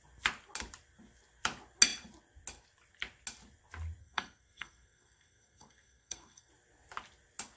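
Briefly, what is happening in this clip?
Spatula stirring raw chicken pieces and sauce in a ceramic bowl.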